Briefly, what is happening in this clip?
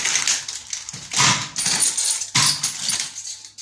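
Clear plastic wrapping around a pack of six 1.5-litre water bottles crinkling and rustling as the pack is handled, in several short bursts that fade to faint crackles.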